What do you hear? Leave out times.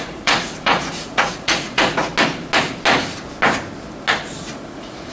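Chalk knocking and scraping on a blackboard as formula symbols are written.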